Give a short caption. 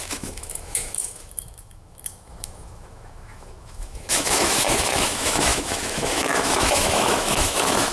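Cardboard box and packaging handled, with scattered clicks and rustles.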